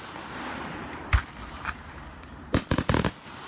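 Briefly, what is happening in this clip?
Fireworks exploding.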